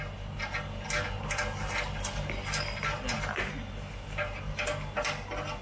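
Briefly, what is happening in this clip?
Scattered light clicks and taps from hands handling the black metal TV stand parts, over a steady low hum.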